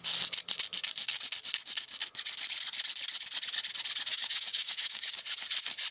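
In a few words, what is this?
razor blade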